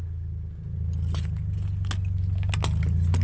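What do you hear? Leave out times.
A car engine running low and steady while its tyre rolls slowly over small objects and crushes them: several bursts of cracking, crunching and clinking, first from a string of metal-caged lantern fairy lights and later from plastic toy cases.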